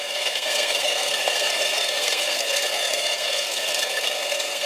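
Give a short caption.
Conductive-painted styrofoam packing pellets bouncing between the aluminium-taped base and aluminium pie-tin lid of a plastic CD spindle cover under a 20–30 kV static charge: a dense, continuous rattle of light taps against plastic and metal, over a steady hum of a few tones.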